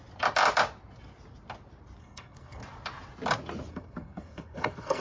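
Plastic engine cover being worked loose by hand: a loud scraping rustle about half a second in, then scattered clicks and knocks of plastic.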